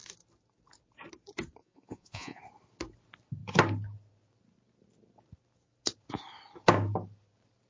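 Zip tie clicking as it is drawn tight through plastic canvas, among small clicks and rustling of poly burlap mesh being handled, with two louder dull knocks around the middle and near the end.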